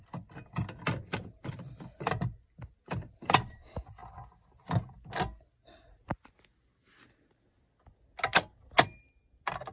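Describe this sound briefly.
Keys jangling and clicking as a small key is worked into the reset lock of a red fire alarm pull station.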